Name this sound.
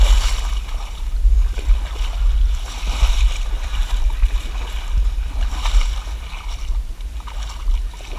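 wading water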